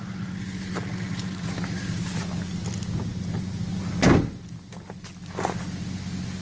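Car door of a 1965 Chevy II four-door slammed shut about four seconds in, a single sharp bang, followed by a lighter knock a second later, over a steady low hum.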